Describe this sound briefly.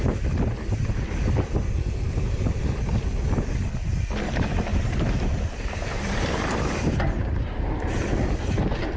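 Wind rushing over the microphone of a mountain bike riding down a dirt bike-park trail, over a steady low rumble of the tyres and bike on the ground.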